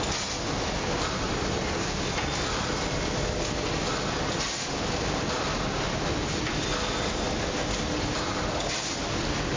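Steady, loud din of bagging machinery running on a factory floor, with short hissing bursts about every four seconds.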